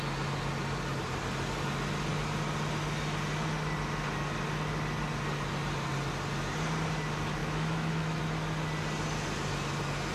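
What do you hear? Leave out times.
Large diesel farm tractor engines running hard under load while pulling a tractor stuck in mud. The engine note holds steady and steps up in pitch several times.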